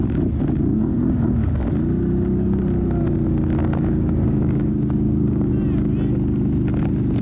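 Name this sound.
ATV engine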